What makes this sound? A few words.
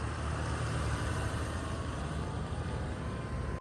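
tractor engine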